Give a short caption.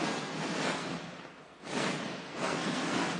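Massed marching drums from a large corps of drummers playing a dense, unbroken stream of strokes.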